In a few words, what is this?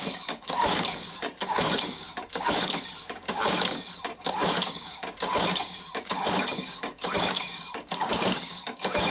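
lawnmower engine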